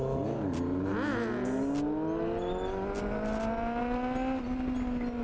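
Kawasaki inline-four motorcycle engine blipped twice in quick succession, then pulling hard with its pitch rising steadily for about three seconds. About four and a half seconds in it drops at an upshift and runs on at a steady pitch, with wind noise on the microphone.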